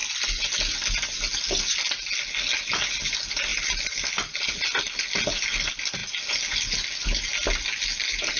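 Chicken pieces, onions and garlic sizzling in hot oil in a frying pan, browning, with a wooden spoon stirring them and knocking and scraping against the pan now and then.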